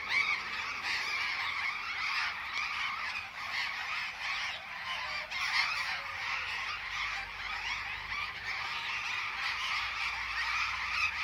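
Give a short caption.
A large flock of birds perched on overhead wires, all calling at once: a dense, unbroken din of harsh squawks.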